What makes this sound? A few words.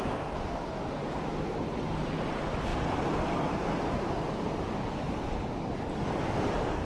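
ocean waves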